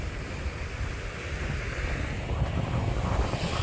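Wind rumbling on the microphone over the steady wash of ocean surf.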